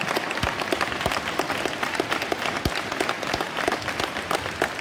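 Audience and choir applauding: a dense patter of many hands clapping, with a few louder claps close by.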